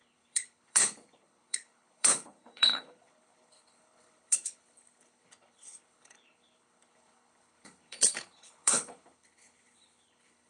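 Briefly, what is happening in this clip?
Hammer striking a steel letter stamp held on a knife blade resting on an anvil, stamping the maker's mark into the steel: sharp, ringing metal strikes, many in quick pairs, about twenty in all at uneven intervals, with a faint steady hum underneath.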